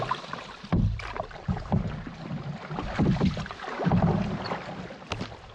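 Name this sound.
canoe paddling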